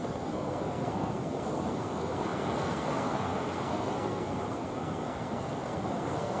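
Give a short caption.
Ocean surf breaking and washing over the boulders of a rock jetty: a continuous rush that swells louder as each wave breaks.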